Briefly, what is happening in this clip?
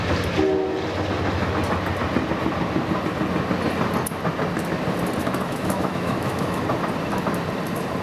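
A train passing.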